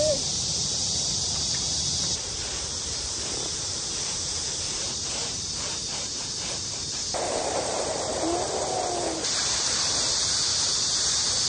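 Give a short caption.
A steady, high-pitched chorus of summer insects in the yard. Its loudness steps up and down several times as the footage cuts between scenes.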